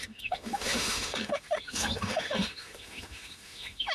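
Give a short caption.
Grey francolins and their chicks clucking and calling while scratching and pecking in dry, gravelly dirt, with bursts of quick clicking scratches.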